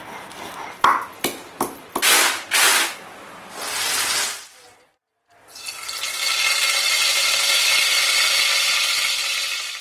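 Kitchen work sounds: a run of sharp knocks and clicks with two short loud bursts of noise, then after a moment's silence a steady hiss lasting about four seconds.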